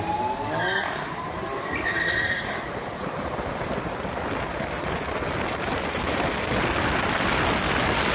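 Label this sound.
car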